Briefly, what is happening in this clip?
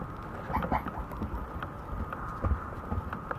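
Maltese puppies' paws and claws pattering and scuffling on a wooden floor in light, scattered taps, over a faint steady hum.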